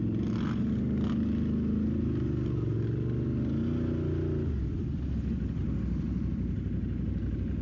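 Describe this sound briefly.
ATV engine running close to the microphone, revving up and down a few times.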